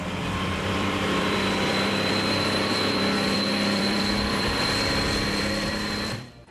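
Case IH Magnum MX255 tractor's diesel engine running steadily as it drives over a silage clamp, with a thin high whine held over the engine note. The sound cuts out abruptly near the end.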